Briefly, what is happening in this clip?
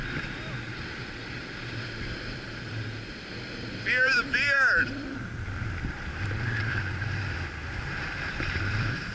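Skis sliding and turning over snow.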